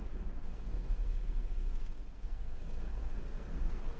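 Steady low rumble of a camper van on the move: engine and tyre noise, deep and even, with no sudden events.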